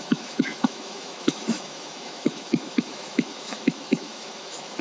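Stylus tapping and clicking on a tablet screen while an equation is handwritten: about a dozen faint, short taps at uneven intervals.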